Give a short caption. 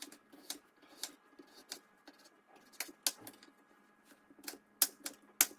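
Kitchen knife cutting cucumber into strips on a cutting board: irregular sharp knocks of the blade striking the board, a few of them much louder than the rest.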